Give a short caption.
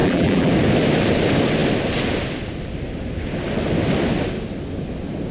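Ocean surf: waves washing in and drawing back.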